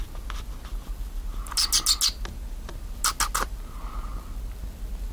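A mouse scratching and rustling in shredded-paper bedding: two short bursts of quick scratchy clicks, about one and a half seconds in and again a second and a half later.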